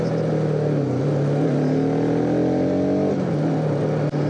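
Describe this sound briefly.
Bajaj Pulsar RS200's single-cylinder engine running under the rider while riding at low speed, its revs rising and falling with the throttle.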